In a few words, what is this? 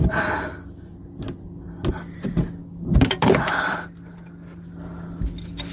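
wrench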